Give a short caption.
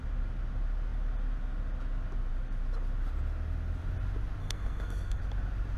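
A double-decker bus's engine and drivetrain rumbling, heard from the top deck while the bus drives through traffic. The low rumble swells several times as the bus pulls away and accelerates, with scattered clicks and rattles from the bodywork.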